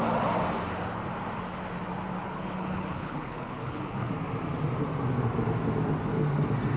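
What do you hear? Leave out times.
Road traffic with cars driving by, including a classic car passing, and stretches of low engine hum.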